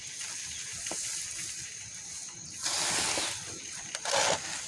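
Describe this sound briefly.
Hands stirring and turning dry chopped wheat straw mixed with soaked cattle feed in a tub: a dry rustling with small crackles.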